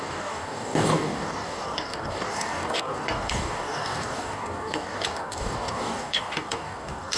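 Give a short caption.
Light metallic clicks and clinks of small Carter AFB carburetor parts and hand tools being handled on a workbench during teardown.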